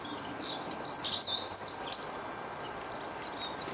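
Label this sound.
songbird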